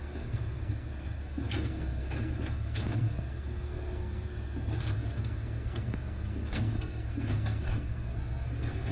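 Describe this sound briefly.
Komatsu hydraulic crawler excavator working: the diesel engine runs with a steady low rumble under digging load, with irregular sharp clanks as the bucket and boom dig and scrape soil.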